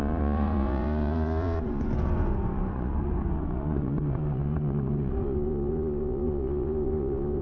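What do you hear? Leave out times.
Yamaha R1 inline-four heard from on the bike at race pace, over wind rush.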